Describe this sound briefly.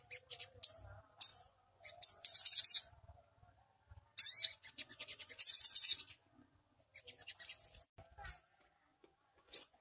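Brown-throated sunbird (sogok ontong) singing in short, very high-pitched bursts of fast trills and chips, broken by brief gaps.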